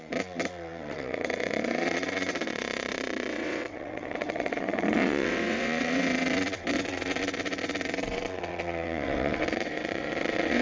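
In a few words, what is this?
dirt bike engine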